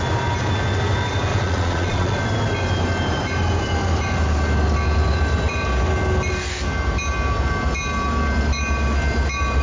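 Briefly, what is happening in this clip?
A slow Union Pacific freight train passes over a grade crossing: the diesel locomotives' low engine rumble runs throughout.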